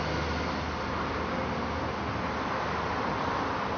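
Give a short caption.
Steady rumbling noise, like a traffic or train ambience.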